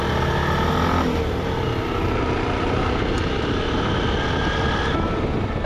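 Motorcycle riding at road speed: steady engine drone and wind rush, heard from the rider's own bike.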